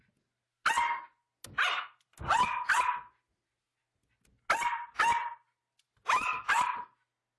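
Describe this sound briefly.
Small terrier barking in play, about a dozen sharp barks, mostly in quick pairs with short pauses between.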